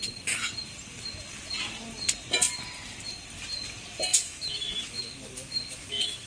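A few scattered sharp clicks and taps, the loudest near the end, over a quiet background with faint short high chirps.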